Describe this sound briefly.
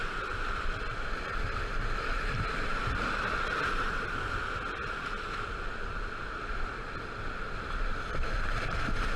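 Whitewater rapids rushing around a kayak, with water splashing over the boat and the camera.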